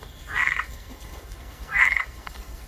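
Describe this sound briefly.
A tree frog calling in the rain.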